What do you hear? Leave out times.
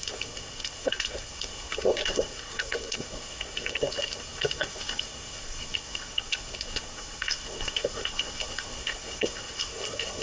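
Underwater ambience over a shallow rocky reef.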